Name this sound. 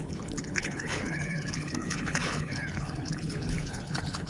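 animal whimper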